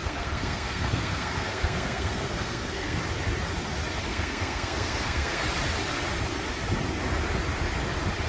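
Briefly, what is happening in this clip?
Surf breaking and washing up a sandy beach, with wind rumbling on the microphone.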